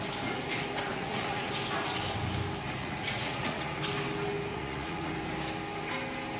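Electric-driven circuit board shredder and its feed conveyor running, a steady machine noise with a faint hum and scattered rattling and clattering.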